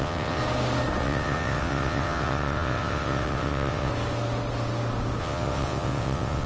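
Motorboat under way, its engine running at a steady pitch with a constant low hum, over the rush of wind and water.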